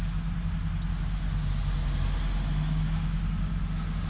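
Pickup truck engine idling steadily, a low even rumble heard from inside the cab.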